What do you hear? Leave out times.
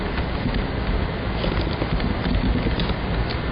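Computer keyboard keys being typed, an irregular scatter of light clicks, over a steady low background hum.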